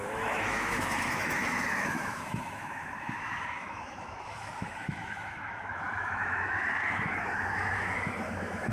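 Cars passing close by on a road, their tyre noise swelling loudly about half a second in and again near the end. A few sharp low thuds of distant fireworks sound in between.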